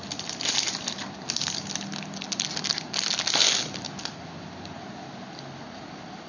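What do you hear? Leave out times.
Clear plastic wrap crinkling and rustling as a metal hair trimmer is pulled out of it in a plastic tray.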